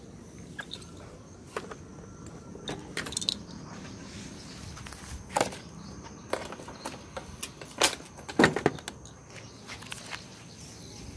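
Footsteps on a dirt path: irregular scuffs and crunches, with a few louder steps about two thirds of the way in.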